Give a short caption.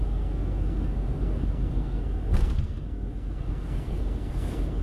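Inside a moving car: steady low rumble of engine and tyres on a wet road.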